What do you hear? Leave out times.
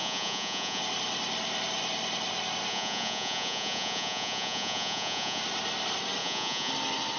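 2006 Mack CXN613 hook lift truck's diesel engine running while the hook-lift hydraulics move the hook arm.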